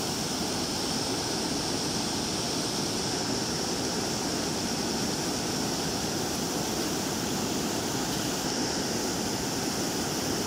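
Flash-flooded forest stream, muddy floodwater rushing steadily through rapids and over boulders.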